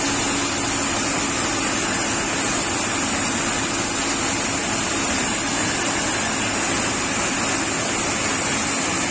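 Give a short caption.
Combine harvester running with a John Greaves corn header engaged, harvesting standing maize: a steady machine drone with a constant low hum and a high whine, unchanging throughout.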